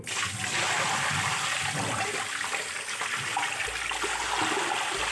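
Water gushing and splashing into a tiled kitchen sink basin, rinsing it after scrubbing. The flow starts suddenly just after the beginning and then runs steadily.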